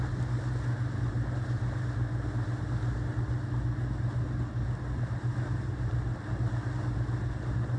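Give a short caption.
Small motorboat's engine running steadily, a low constant drone, over a rushing hiss of water moving past the hull.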